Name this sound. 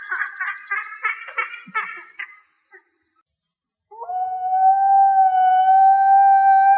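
eagle, wolf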